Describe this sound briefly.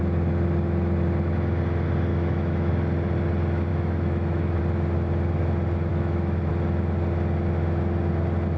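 Piper Warrior's four-cylinder Lycoming O-320 engine and propeller in a steady drone, heard from inside the cabin while climbing out after takeoff.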